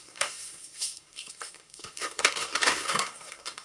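Rummaging through a stash of craft supplies for sequins: packaging crinkling and rustling, with small clicks and taps, busiest from about two to three and a half seconds in.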